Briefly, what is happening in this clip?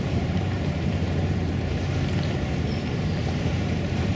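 Outdoor quayside ambience: a steady low rumble and hiss.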